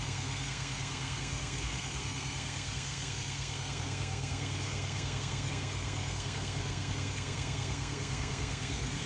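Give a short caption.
Large sawmill band saw and its drive machinery running steadily, a constant machine noise with a high hiss.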